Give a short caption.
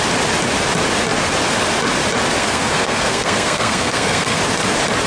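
Hammer driving nails into wooden roof planks.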